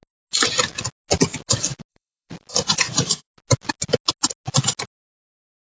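Computer keyboard typing: quick runs of key clicks as a line of text is typed, starting about half a second in and stopping a little before the end.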